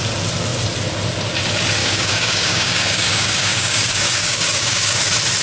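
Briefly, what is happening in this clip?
Potatoes and onions sizzling steadily as they fry in an uncovered frying pan over high heat.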